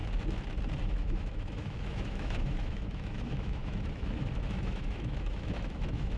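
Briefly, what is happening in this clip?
Rain and small hail pelting the windshield and roof of a moving car, heard inside the cabin as a dense, steady patter over a constant low rumble of the tyres on the wet road.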